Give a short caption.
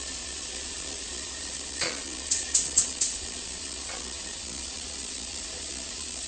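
Kitchen faucet running into a sink in a steady hiss.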